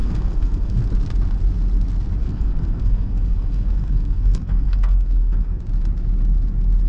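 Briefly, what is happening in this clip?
Steady low rumble of a car's road and engine noise heard from inside the cabin while driving on a wet road. Scattered irregular ticks of raindrops hit the windscreen.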